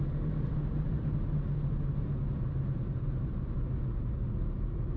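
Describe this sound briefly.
Mercedes-Benz A180d (W176) 1.5-litre four-cylinder turbodiesel running at high road speed, its drone holding a constant pitch with no gear changes or revving, under steady tyre and wind noise.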